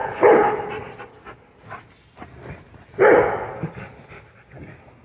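One-year-old Rottweiler giving excited play barks: two barks in quick succession, then a third about three seconds later.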